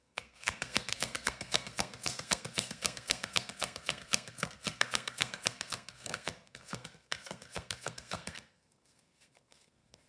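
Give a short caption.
Deck of cards being shuffled by hand.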